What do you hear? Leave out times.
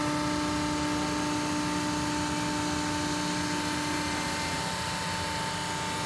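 Samco TC-75 die-cutting press running under power.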